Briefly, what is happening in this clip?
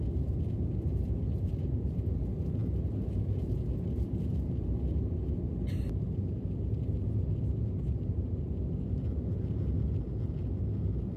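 Steady low rumble of a small passenger airliner heard from inside the cabin.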